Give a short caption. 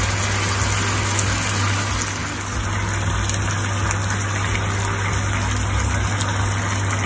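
Beef mince and pepper strips sizzling in a frying pan.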